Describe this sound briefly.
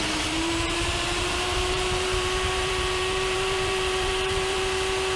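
Jancy magnetic drill's electric motor running a twist drill in a drill chuck into steel plate, a steady whine.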